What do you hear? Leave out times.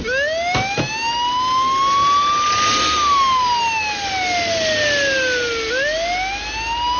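Police car siren starting up.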